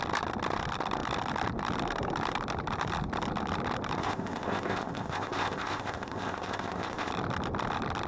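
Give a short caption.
Noise of a bicycle in motion: steady wind and tyre noise with dense rattling clicks throughout, loud and unbroken.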